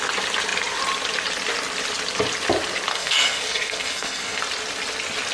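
Steady frying sizzle from chicken 65 deep-frying in oil and a thick masala cooking in a kadai. Two knocks about halfway through, followed by a brief clatter.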